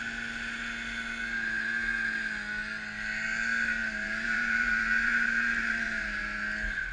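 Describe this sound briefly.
Snowmobile engine running hard under throttle while the sled ploughs through deep snow, its pitch dipping briefly a few times.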